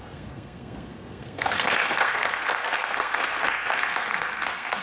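A small audience clapping. The clapping starts suddenly about one and a half seconds in, with individual claps distinct, and dies away near the end.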